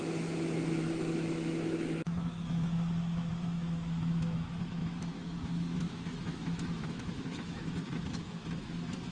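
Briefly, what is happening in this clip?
Engine of a rice combine harvester running steadily.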